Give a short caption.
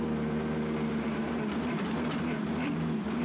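Diesel engine of a Hyundai Robex wheeled excavator running steadily under work.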